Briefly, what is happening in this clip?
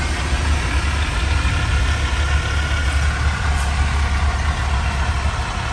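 Heavy diesel truck engine idling, heard from inside a truck cab.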